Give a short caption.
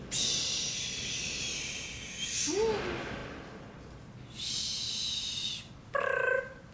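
Mouth-made jet noises for a toy jet being flown around by hand.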